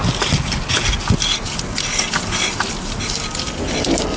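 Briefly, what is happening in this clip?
Scattered light clicks and scraping of the oil filter housing being fitted back in and hand-threaded into place.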